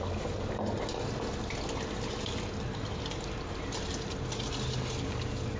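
Pan of spiced water with green chickpeas bubbling at a boil. There is a single knock about half a second in. From about halfway, rice pours in from a bowl with scattered light clicks and splashes. A faint steady hum runs underneath.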